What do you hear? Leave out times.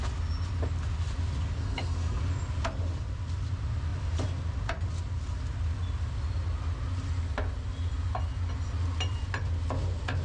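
Meat cleaver chopping roast duck on a thick round wooden chopping block: irregular sharp knocks, some in quick runs, over a steady loud low hum.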